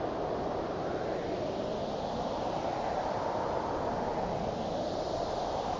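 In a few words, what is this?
wind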